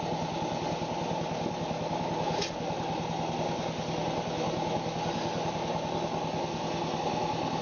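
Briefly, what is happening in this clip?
Sandbacken stationary engine running steadily, with a few sharp ticks standing out over its sound.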